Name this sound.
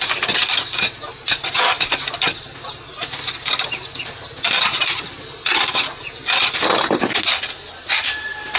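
knocking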